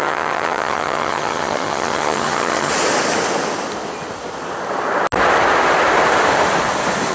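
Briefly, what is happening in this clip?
Ocean surf.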